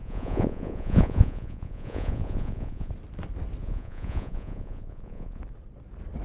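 Knocks and scuffs as someone handles an old wooden window frame, with two heavy knocks about a second in and a few lighter clicks after, over a steady background hiss.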